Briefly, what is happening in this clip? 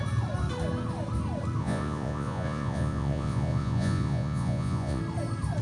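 A vehicle siren yelping without a break.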